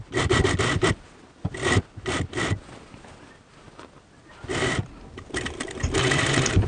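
Sewing machine stitching through wool coat fabric in several short bursts, stopping and starting as the seam is guided, with fabric rustling and shifting in between.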